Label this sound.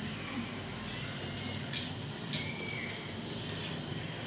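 bird chick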